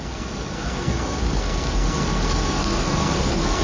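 Steady background hiss with a low rumble, slowly growing louder, with a thin steady tone joining in about a second in.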